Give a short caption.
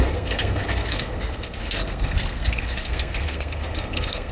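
Helicopter rotor drone, a steady low rumble, with a few sharp clicks over it.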